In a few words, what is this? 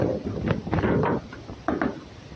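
animal movement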